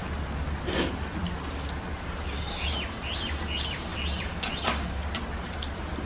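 Eating by hand: fingers mixing rice and curry on steel plates, with chewing, lip smacks and a few sharp clicks, over a steady low hum. A small bird chirps several times in the background from about two and a half to four and a half seconds in.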